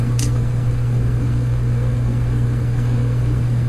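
A steady low electrical hum with a faint even hiss, like a running fan or mains hum, and two faint clicks just after the start.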